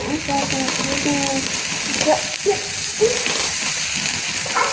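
Chicken satay sizzling on a grill pan over a portable gas stove, a steady hiss. A voice murmurs faintly in the first second or so.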